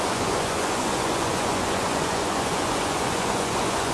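A small rocky mountain stream running over riffles and a little cascade: a steady, even rush of water with no breaks.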